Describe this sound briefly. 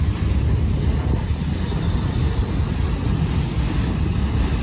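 Norfolk Southern freight train rolling slowly through a tight curve: a steady rumble of the cars.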